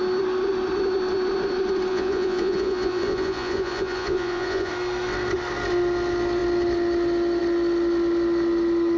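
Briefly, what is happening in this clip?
Band saw cutting a purpleheart board: a loud, steady whine over a rough rasp, the pitch sinking slowly as the blade works through the hardwood.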